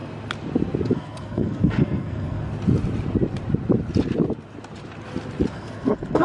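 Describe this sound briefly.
Wind buffeting the microphone in irregular low gusts, over a steady low hum of distant traffic.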